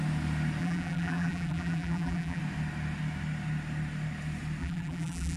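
Diesel engines of a GWR Class 165 Turbo multiple unit, a steady low drone with a pulsing throb beneath it, fading slightly as the train pulls away.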